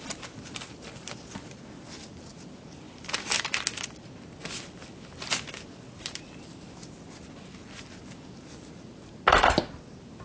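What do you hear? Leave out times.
Gloved hands handling raw bacon and enoki mushrooms on parchment paper: soft crinkling and rustling of the paper.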